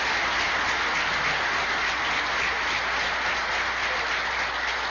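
Audience applauding steadily: a dense, even wash of clapping.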